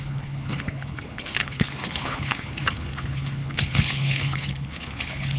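Metal climbing hardware on a harness, carabiners and quickdraws, clinking and jangling in scattered light clicks as the climber moves on rock. A low hum comes and goes underneath.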